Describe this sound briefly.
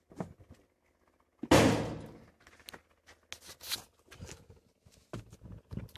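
Knocks, scuffs and rubs from a phone being handled while a man clambers up onto a concrete wall.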